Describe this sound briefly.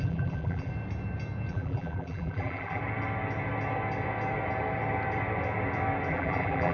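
Approaching Norfolk Southern freight train's diesel locomotives with a steady low rumble.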